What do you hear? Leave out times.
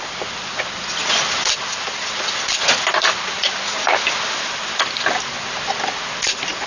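Irregular clicks, taps and light knocks of plywood drawer boxes being handled and a steel tape measure being pulled out and laid across them.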